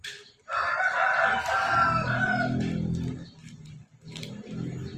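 A rooster crowing once: a loud, drawn-out pitched call lasting about two and a half seconds, starting just under a second in. Faint clicks and rustling come from plastic toy bricks being handled.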